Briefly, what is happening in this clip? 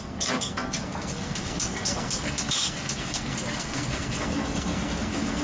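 Steady low rumble of a commercial kitchen's gas burners and ventilation, with a metal ladle clinking and scraping in an aluminium pan as miso ramen broth is stirred.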